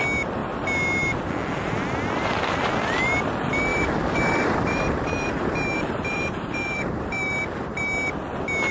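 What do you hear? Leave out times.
Paragliding variometer beeping in short repeated beeps whose pitch steps up and down, the sign of the glider climbing in lift, over steady wind rush on the microphone.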